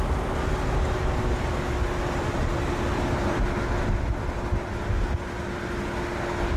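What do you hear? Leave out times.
Inside the cabin of a 1962 Cadillac Sedan DeVille with a swapped-in small-block Chevy V8, cruising at road speed: steady engine drone with road and wind noise, and a faint hum held at one pitch.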